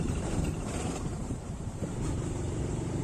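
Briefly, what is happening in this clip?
A moving vehicle's engine and road noise, steady throughout, with wind buffeting the microphone.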